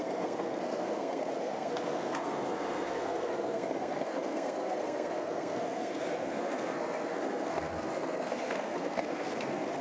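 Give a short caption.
Skateboard wheels rolling steadily over street asphalt, a loud continuous rumble.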